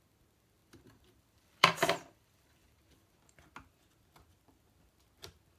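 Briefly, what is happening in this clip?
Light clicks and taps of small hand tools and wiring parts being handled on a wooden workbench.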